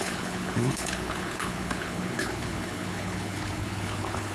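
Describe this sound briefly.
A steady fan hum with a few light, irregular clicks and taps over it.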